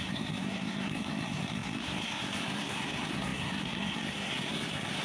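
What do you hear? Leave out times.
Heavy diesel engine running.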